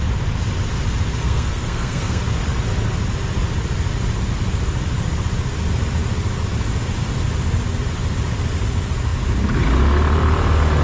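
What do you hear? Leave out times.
Car driving: steady road and tyre noise over a low rumble, with a faint engine hum that drifts up and down in pitch.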